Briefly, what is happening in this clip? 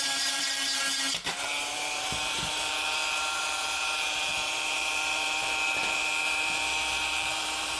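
INGCO 130 W mini rotary tool (die grinder) running at medium speed with a sandpaper attachment pressed on a thin steel putty-knife blade: a steady high motor whine under the harsh rasp of abrasive on metal as the rust is sanded off.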